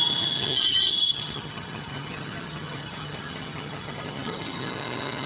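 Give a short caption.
Busy city road traffic with vehicle horns honking over a steady rumble of engines and tyres.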